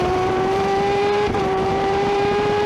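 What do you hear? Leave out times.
Motorcycle engine heard onboard at track speed: the revs climb through the gears with short dips at each upshift, fall in steps as it downshifts under braking, hold low through a slow stretch.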